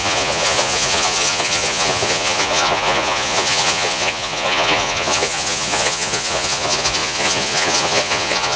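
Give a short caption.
Hailstones pelting down in a heavy hailstorm.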